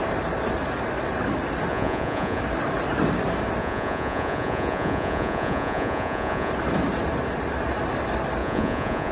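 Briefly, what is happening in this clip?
Horyong PE700 ladder-lift truck running, heard from the top of the extended ladder: a steady mechanical noise with a faint steady hum and occasional small knocks.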